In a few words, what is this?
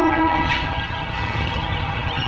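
train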